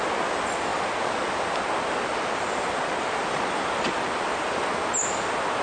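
Rainforest ambience: a steady rushing hiss, with a short high bird chirp about five seconds in and a few light ticks.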